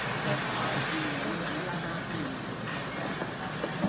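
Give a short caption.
Insect chorus: a steady, high-pitched drone on two pitches.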